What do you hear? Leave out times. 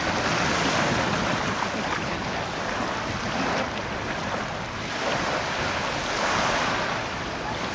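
Small surf washing onto a shallow beach, mixed with wind buffeting the microphone.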